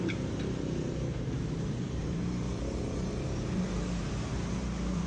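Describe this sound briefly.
Light metallic clicks of screwdriver and screw work on a copier finisher: one early on.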